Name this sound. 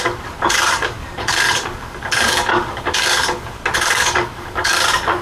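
ratchet wrench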